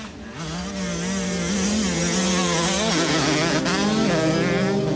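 Motocross bike engine revving on the track, its pitch rising and falling repeatedly as the rider works the throttle, climbing more steeply about three seconds in.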